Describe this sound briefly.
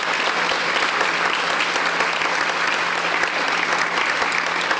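Audience applauding.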